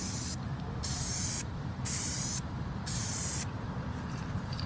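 Aerosol spray paint can spraying a car side mirror cover in four short hissing bursts of about half a second each, roughly one a second.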